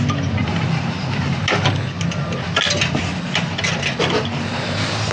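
Small metal tool scraping and clicking against a motherboard's CMOS coin-cell battery holder as the battery is prised out to reset the BIOS: a sharp click about one and a half seconds in and another about a second later, over a low steady hum.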